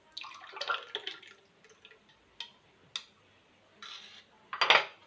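Strawberry and orange juice with soaked sabja seeds being spooned from a steel bowl into a glass: liquid splashing and dripping, with a few short clicks of the steel spoon against the bowl and glass.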